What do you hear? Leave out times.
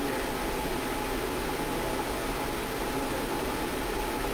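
Steady, even background hiss with a faint steady tone running through it and no distinct events.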